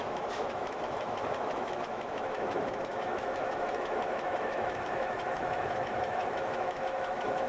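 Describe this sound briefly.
E.656 electric locomotive under way, heard from its cab.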